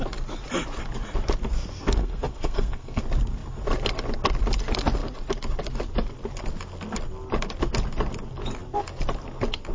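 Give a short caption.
Electric mobility scooter driving over a flagstone path: a steady low rumble with dense, continuous rattling and clicking.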